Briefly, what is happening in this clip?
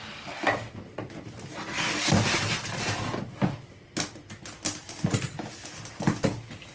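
A wooden dining table and chairs pushed and dragged across a laminate floor.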